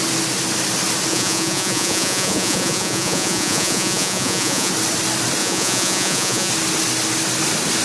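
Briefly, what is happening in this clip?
Floodwater rushing and splashing in the wake of a vehicle driving through a deeply flooded street, with a steady engine hum underneath.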